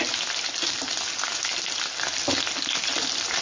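Egg-and-breadcrumb-coated chicken pieces deep-frying in hot oil in a steel kadai: a steady sizzle dotted with many small crackles and spatter pops.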